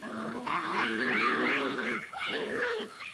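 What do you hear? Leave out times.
Several young children shouting, squealing and whining as they play, their voices overlapping in short bouts.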